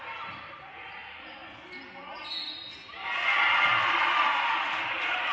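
Basketball game sound in a gym: a ball bouncing on the hardwood court, with voices in the hall, growing louder about two and a half seconds in.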